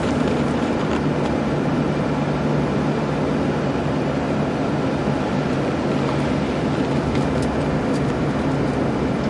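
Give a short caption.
Steady engine hum and tyre noise of a car driving on a highway, heard from inside the cabin.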